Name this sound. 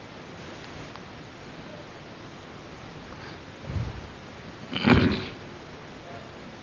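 microphone noise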